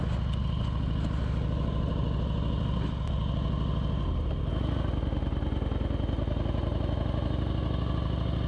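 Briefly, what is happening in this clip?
Harley-Davidson V-twin motorcycle engine running steadily under way, a loud, low, even note.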